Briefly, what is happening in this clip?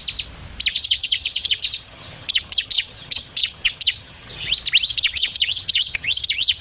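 Bar-winged prinia (ciblek) singing loudly.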